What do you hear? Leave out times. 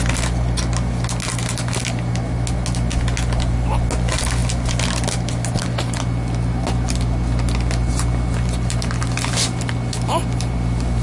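Handling noise: scattered crinkles and clicks over a steady low hum.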